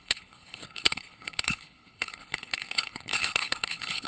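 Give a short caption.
Ground fountain fireworks spraying sparks: a loud hiss with dense crackling, the level flaring and dipping constantly.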